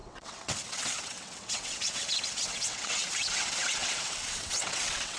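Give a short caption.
Tent fabric rustling and flapping as it is pushed up from inside to knock built-up snow off.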